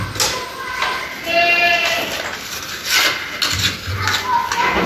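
Crinkling of packing paper and small clicks as a new sneaker is handled and its paper stuffing pulled out. About one and a half seconds in, a short high call held on one pitch sounds for under a second.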